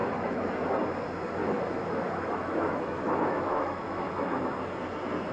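Jet noise from the Kawasaki T-4 trainers of the Blue Impulse team in flight: a steady rushing sound that swells a little now and then.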